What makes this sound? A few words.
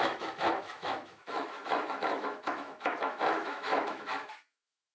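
handsaw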